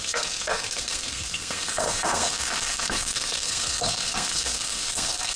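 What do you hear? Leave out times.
Sliced shallots, garlic, ginger, green chillies and spring onion sizzling in hot oil in a nonstick pan, tossed with metal tongs that click and scrape against the pan now and then.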